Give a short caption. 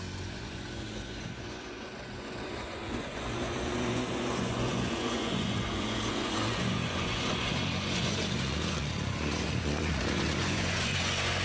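Honda TRX90 ATV's small four-stroke single-cylinder engine revving up and down as the quad rides around, with the engine pitch rising and falling.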